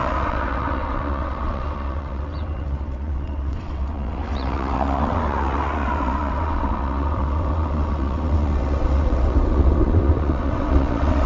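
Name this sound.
wind noise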